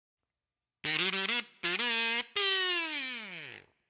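A kazoo buzzing a short three-note intro phrase about a second in: two brief notes, then a longer, higher note that slides far down in pitch and fades out.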